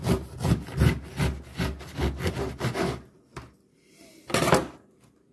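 A knife sawing through a crusty loaf of brown soda bread on a wooden chopping board, about three strokes a second, which stop a little after three seconds in as the slice comes away. One short, louder noise follows about a second and a half later.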